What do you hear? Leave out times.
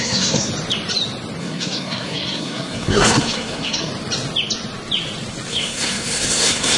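African bush ambience.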